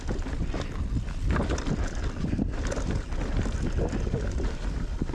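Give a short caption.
Wind buffeting the microphone of a rider moving fast on a bicycle, with a heavy low rumble and irregular rattling from rolling over rough ground.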